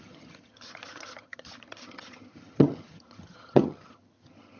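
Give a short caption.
Cleaning brush scrubbing carbon gunk off an AR-15 bolt carrier group part, in several spells of quick back-and-forth strokes with short pauses.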